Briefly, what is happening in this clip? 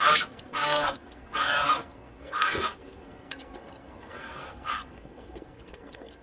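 Loud, squeaky slurps of soup and dumplings from a bowl held at the lips.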